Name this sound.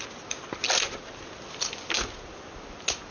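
hand saw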